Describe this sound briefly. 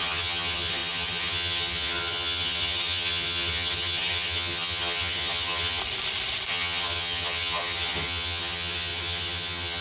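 Thinly sliced beef chuck sizzling in a hot cast-iron skillet.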